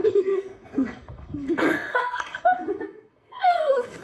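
Boys laughing and giggling in short bouts, with a brief pause a little past three seconds in.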